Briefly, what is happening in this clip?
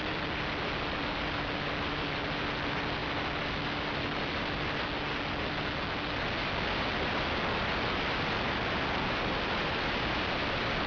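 Loud rushing wind and motor-and-propeller noise heard from a small camera riding on a Zagi flying-wing RC plane in flight.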